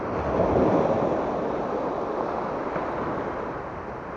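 Small waves breaking and surf washing over a rocky shoreline, swelling about a second in and then easing off.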